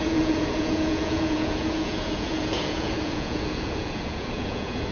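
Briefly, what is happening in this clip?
A China Railway HXD3D electric locomotive and its passenger coaches rolling past, wheels running on the rails with a steady hum held through most of the pass.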